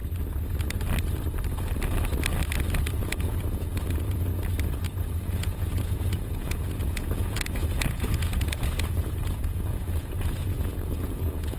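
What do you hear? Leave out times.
An off-road 4x4 drives slowly down a gravel dirt track, heard from inside the cab. The engine and drivetrain make a steady deep rumble, with scattered small clicks and rattles throughout.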